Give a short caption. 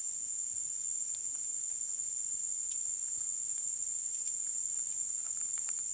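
A steady, high-pitched chorus of insects trilling without a break, with a few faint scattered clicks.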